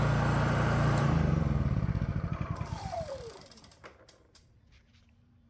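Honda EU3000is inverter generator's single-cylinder engine running steadily, then shut off and spinning down to a stop over about two seconds with a falling whine. A few light clicks follow once it has stopped.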